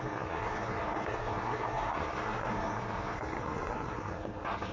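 A vehicle's engine running, heard from inside the cab as a steady hum, with a few light clicks.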